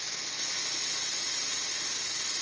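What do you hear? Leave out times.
Er,Cr:YSGG water laser (Biolase Waterlase) cutting inside a tooth with its air-water spray, a steady high hiss with no break.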